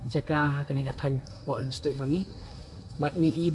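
A man speaking in short phrases, with a thin, steady, high-pitched insect trill in the background through the second half.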